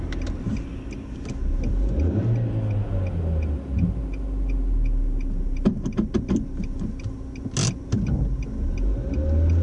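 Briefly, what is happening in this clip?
Car engine and road noise heard from inside the cabin as the car pulls away from the kerb on a hill and drives along a residential street.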